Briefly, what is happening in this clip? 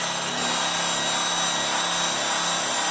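Electric polisher with a white flannel buffing wheel running at about 2200 RPM, buffing an aluminum snowmobile tunnel with finishing compound: a steady motor whine with the wheel rubbing on the metal.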